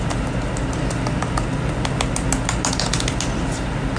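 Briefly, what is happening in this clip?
Fingertips patting foundation into the skin of the face.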